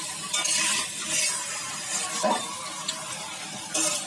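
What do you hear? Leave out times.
Spatula stirring and scraping chicken, potatoes and brinjal frying in a thick spice masala in a kadai, with a steady sizzle under irregular scrapes against the pan: the kosha stage of slow-frying the chicken in its masala.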